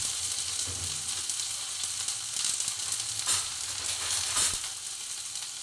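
Sliced onions sizzling in hot oil in a kadhai over a high gas flame, a steady frying hiss. Two sharp clicks stand out near the middle, a little over a second apart.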